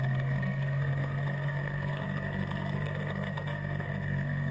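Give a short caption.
Motorcycle engine running at track speed, its pitch climbing and falling with throttle and gear changes.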